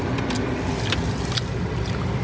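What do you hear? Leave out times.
Steady low rumble of a car heard from inside the cabin.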